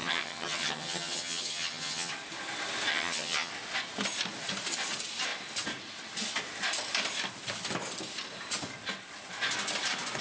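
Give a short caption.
Automatic packaging machinery running on a production line.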